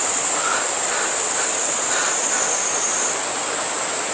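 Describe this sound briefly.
Steady, high-pitched shrill of an insect chorus in streamside woodland.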